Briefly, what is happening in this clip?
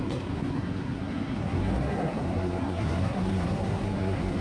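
Yanmar AW82V combine harvester's diesel engine running under load while the machine sits bogged down in deep mud.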